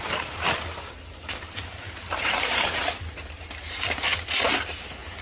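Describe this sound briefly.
Irregular sharp knocks and cracks.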